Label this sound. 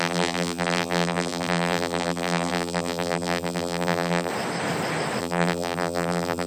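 freight train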